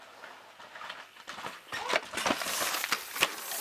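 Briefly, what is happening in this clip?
A downhill mountain bike passing close on a loose, rocky dirt trail: tyres hissing and skidding through gravel and dust, with the clatter of the bike over rocks.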